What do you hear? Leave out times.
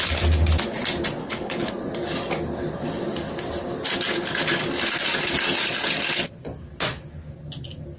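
Plastic instant-noodle packet crinkling and rustling in quick, crackly clicks as it is handled and torn open.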